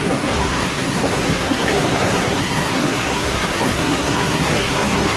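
Steady rush of water from a shallow rocky stream flowing over stones.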